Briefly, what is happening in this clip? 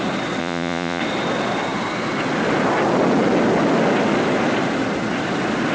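McDonnell F2H Banshee jet fighters' twin turbojet engines running at power on a carrier deck during launches: a steady roar with high whistling whines.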